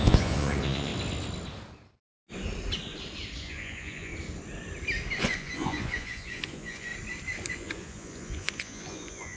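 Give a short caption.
Riverbank ambience: small birds chirping.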